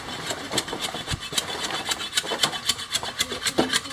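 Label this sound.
blade scraping wood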